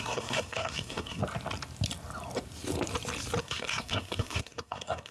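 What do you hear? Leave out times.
Wet, close-up chewing, slurping and squishing of king crab meat, a dense run of small smacks and clicks.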